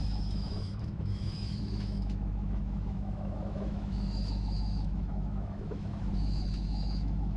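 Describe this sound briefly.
Fishing boat's engine running steadily at trolling speed, heard from on board as a low even hum, with a higher hiss coming and going over it.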